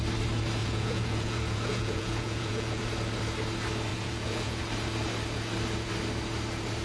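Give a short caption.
Steady hum of a ship's engine-room machinery: a low drone holding a few fixed tones.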